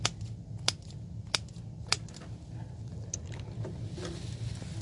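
A row of four sharp clicks, about one every two-thirds of a second, then a fainter one; near the end, rustling footsteps through tall grass.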